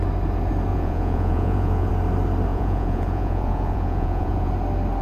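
Portable air conditioner running inside a small van, a steady low hum of compressor and fan with an even rush of air.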